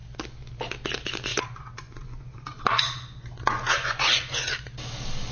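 A pull-tab can of cat food being opened and handled over small stainless-steel bowls: a quick run of clicks and clinks, then bursts of scraping.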